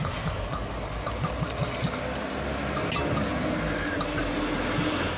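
Whiskey pouring from an upturned square glass bottle into a stainless steel bowl, with a run of short glugs through the first half.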